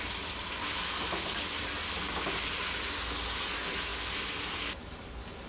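Sauce-coated chicken wings sizzling in hot oil in a non-stick pan, a dense, steady frying hiss. About four and a half seconds in it drops suddenly to a much fainter frying sound.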